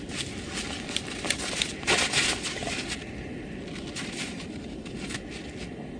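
Dogs digging in snow: a run of quick paw scrapes and snow crunches, with a louder rush of scraping about two seconds in.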